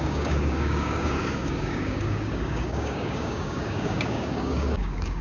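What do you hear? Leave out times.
Road traffic.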